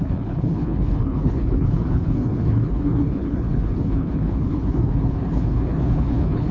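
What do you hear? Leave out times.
Steady road and engine noise heard inside a car's cabin while driving at highway speed: a low rumble.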